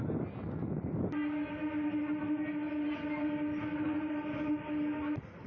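Local passenger train's horn sounding one long steady blast of about four seconds, starting a little over half a second in and cutting off sharply near the end, over the rumble of the train running on the track.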